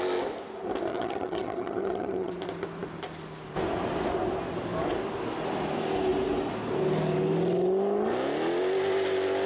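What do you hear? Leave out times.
Jaguar F-Type R's supercharged V8 accelerating hard.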